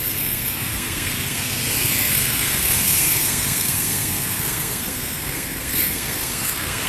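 Steady road traffic noise, swelling slightly in the middle.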